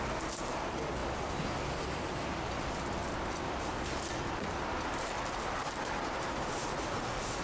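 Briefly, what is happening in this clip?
Steady background noise at a busy street-food stall: a constant hiss and hum with a few light clicks and knocks scattered through it.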